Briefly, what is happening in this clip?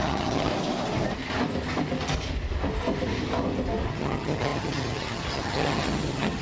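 Amusement-ride train running along its track, a steady loud rumble with rattling and clattering of the cars.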